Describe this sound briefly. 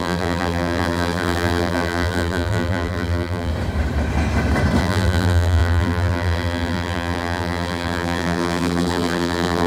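A freight train's cars rolling past.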